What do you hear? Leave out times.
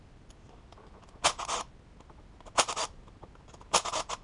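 Cordless driver and socket working the fuel rail bolts on a V6 engine.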